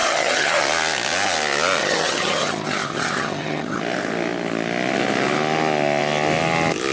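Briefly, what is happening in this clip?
Trail dirt bike engine revving hard, its pitch rising and falling again and again as the throttle is worked under load on a steep, muddy hill climb.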